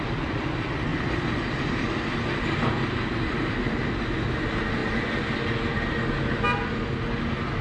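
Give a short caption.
City street traffic noise: cars passing, with horn-like held tones at times.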